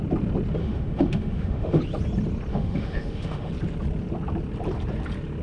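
Water lapping and slapping against the hull of a small fishing skiff, with wind rumbling on the microphone and a faint steady hum underneath. Scattered small clicks and knocks come from handling the rod and reel.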